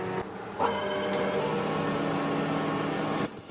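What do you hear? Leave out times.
Woodworking machines in a run of short shots. A jointer runs with a steady hum as a thick hardwood block is fed across its cutterhead, and later a bandsaw cuts through a block with a quieter, noisier sound.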